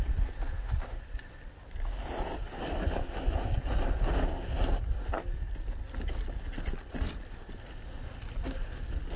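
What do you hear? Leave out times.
Mountain bike descending a dirt and gravel track at speed: wind buffeting the microphone, tyres on loose ground, and frequent clicks and rattles from the bike.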